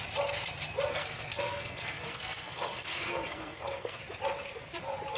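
Handheld pump sprayer misting a liquid fertilizer and hormone solution onto potted cuttings: short hissing spray bursts, the loudest pair near the end. Behind it, a short animal chirp repeats about twice a second.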